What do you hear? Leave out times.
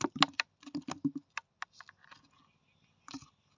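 Small fish flapping in the bottom of a plastic bucket, its body slapping the plastic and splashing the shallow water: a quick flurry of knocks and slaps that thins out.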